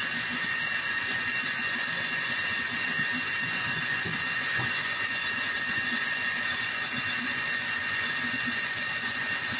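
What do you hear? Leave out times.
Small lathe running steadily with a high-pitched motor whine while abrasive paper is held against the spinning metal workpiece to polish it.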